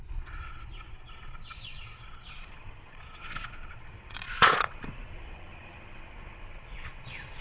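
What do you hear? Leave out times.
Birds chirp faintly in the background.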